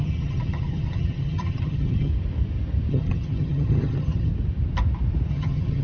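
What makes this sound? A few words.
pry tool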